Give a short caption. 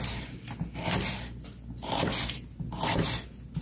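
A kitchen knife slicing white onion on a wooden cutting board: crisp cuts through the onion, each ending in a knock on the board.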